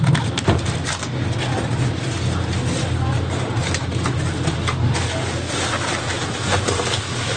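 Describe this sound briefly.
Hands rummaging in a cardboard box of plastic-wrapped toiletries: continuous crinkling and rustling of plastic and cardboard with small clicks and knocks, over a steady low hum.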